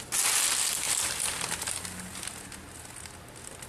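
Crinkling rustle of plastic bubble-wrap packaging being handled, loud for under a second about half a second in, then dying away to faint scattered crackles.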